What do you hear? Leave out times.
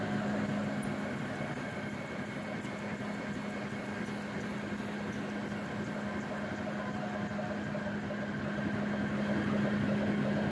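Bograma BSR 550 Servo rotary die-cutting machine running at production speed, about 10,000 sheets an hour: a loud, steady mechanical hum with a constant tone and a fast, regular ticking.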